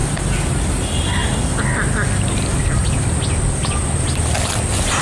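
Ducks quacking a few short times around the middle. Sharp clicks and rustling come from fish being handled into a plastic mesh bag, the loudest at the very start and about four and a half seconds in.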